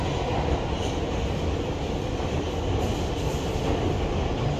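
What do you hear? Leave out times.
R160B Siemens subway car running at speed, heard from inside the car.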